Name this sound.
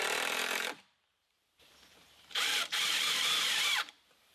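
impact driver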